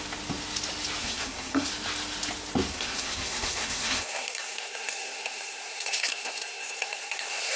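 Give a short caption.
Ink blending tool dabbed on an ink pad and rubbed over cardstock.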